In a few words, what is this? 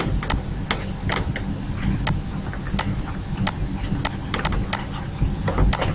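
stylus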